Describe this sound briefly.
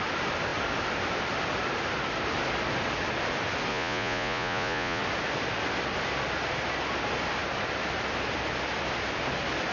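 Steady, loud rushing of water pouring through the Earthquake: The Big One subway-station set, the attraction's flood effect.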